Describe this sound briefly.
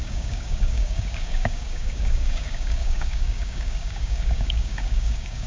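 Low, steady underwater rumble of river current flowing below a weir, heard through a submerged camera, with a few faint clicks and ticks.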